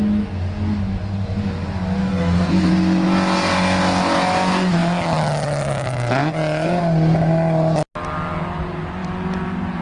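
Historic rally car engines running at high revs. One passes close about five to six seconds in, its pitch falling as it goes by. Near the end the sound cuts out for an instant, then another engine is heard.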